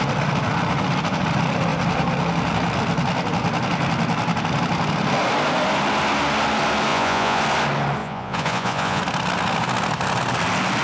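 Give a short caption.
Supercharged nitro engine of a front-engine nostalgia Top Fuel dragster running at idle.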